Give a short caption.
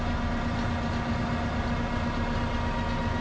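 Large combine harvester running steadily at full working speed: an even engine and machinery hum with a constant whine on top.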